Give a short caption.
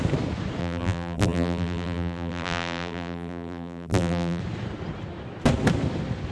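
Aerial firework shells bursting overhead.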